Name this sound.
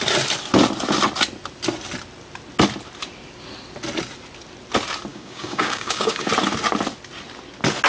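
aluminium foil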